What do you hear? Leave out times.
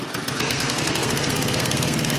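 Small Honda engine running on wood gas from a gasifier: several short cranking attempts.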